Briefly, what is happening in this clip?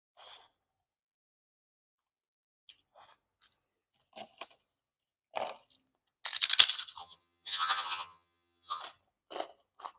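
Close-miked eating: loud, crisp crunching as bites are taken from fried kerupuk crackers, several times over.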